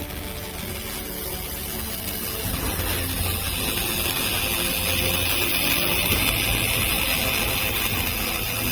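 Welding arc of a MAUCOTOOLS C40 DUAL SYSTEM automatic bore welder: a steady hiss as the torch builds up weld inside a worn bore, getting louder about two and a half seconds in.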